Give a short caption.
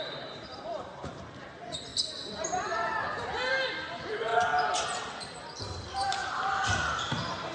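A basketball bouncing on a hardwood gym floor during play, with voices calling out in the echoing gym.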